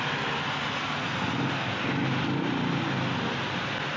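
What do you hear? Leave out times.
Traffic on a rain-soaked road: a steady wash of rain and tyres hissing on wet asphalt.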